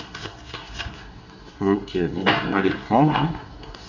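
Tarot cards shuffled by hand: a quick run of crisp card clicks through the first second or so. Then a voice makes a few short sounds with no clear words for about two seconds, louder than the shuffling.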